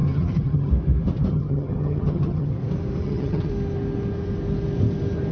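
Tram running, seen from inside: a continuous low rumble of wheels on rails with irregular knocks and rattles, and a steady motor whine that sets in about halfway through.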